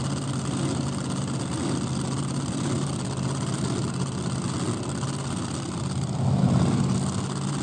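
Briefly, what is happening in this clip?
Modified pulling tractor's multiple supercharged engines at full throttle under load, the pitch climbing through the pull.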